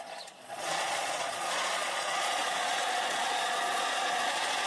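Plastic toy car fixed to a grinding-wheel sharpening machine, pressed by hand against the running machine so it gives a steady, loud rasping whir that starts about half a second in. The noise is there to draw customers.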